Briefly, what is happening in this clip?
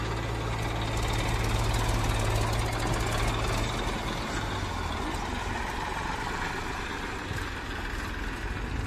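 Diesel engines of a JCB 3DX backhoe loader and a Massey Ferguson tractor running as heavy machinery loads mud, a steady low hum.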